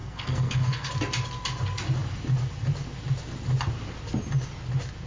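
Small sharp metal clicks of tweezers and tiny parts being handled on a Seiko 6139 chronograph watch movement during reassembly of its calendar side, over a soft low pulsing about four times a second.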